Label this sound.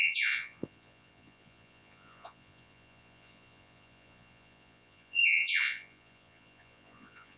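bird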